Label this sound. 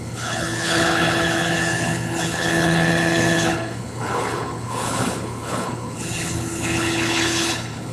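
CNC milling machine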